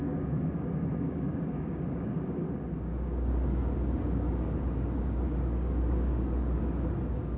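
Steady engine and airflow noise inside the cabin of an Airbus A321 in flight, from its IAE V2500 engines and the air rushing past the fuselage. A deeper rumble comes in about two and a half seconds in and drops away shortly before the end.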